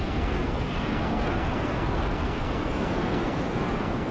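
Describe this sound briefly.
Ocean surf washing and breaking around a wader's legs, with wind buffeting the microphone: a loud, steady rushing noise with a deep rumble underneath.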